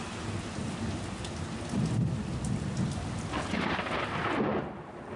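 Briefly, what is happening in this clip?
Thunderstorm: steady rain falling.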